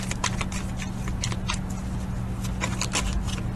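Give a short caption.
Tarot cards being shuffled by hand: faint, irregular crisp clicks and flicks of card edges, over a steady low hum.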